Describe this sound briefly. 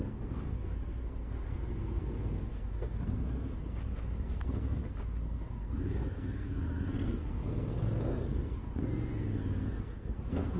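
Adventure motorcycle engine running at low trail speed, the throttle rising and falling.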